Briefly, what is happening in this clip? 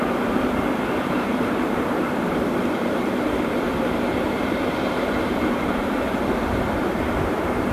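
Heavy diesel machinery running steadily, with a constant hum.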